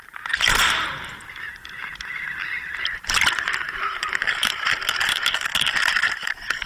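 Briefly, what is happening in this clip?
Steady hiss from an underwater camera housing.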